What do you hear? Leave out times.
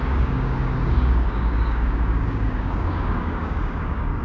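Steady low rumble of urban background noise, with no distinct event standing out.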